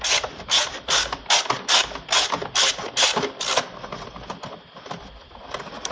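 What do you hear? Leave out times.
Hand ratchet clicking in quick runs of strokes, several bursts with short pauses between them, as the E-Torx bolts holding the exhaust pipe to the manifold are loosened.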